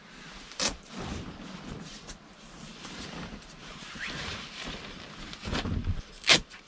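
Handling and rustling of canvas and tent fabric as a cover is fitted in place, with a soft thump at the start and sharp clicks about half a second in and, loudest, about six seconds in.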